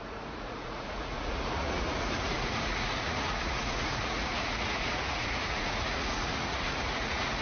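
Tokaido Shinkansen train running through the station, a loud steady rush of wheel and air noise that builds about one and a half seconds in and holds at full strength to the end.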